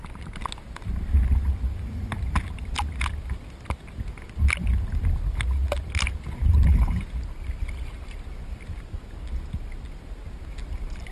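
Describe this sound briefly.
Water sloshing and splashing around a camera at the lake surface.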